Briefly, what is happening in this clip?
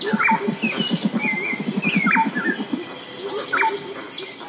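Birds chirping and calling outdoors, with many short chirps, whistles and a rapid trill, over a steady high thin tone.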